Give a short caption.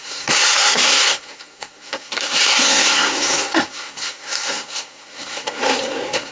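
Cordless power screwdriver whirring in short bursts to back screws out of a power inverter's aluminium case.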